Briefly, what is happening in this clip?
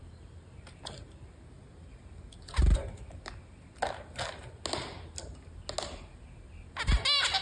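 Zebra finches calling.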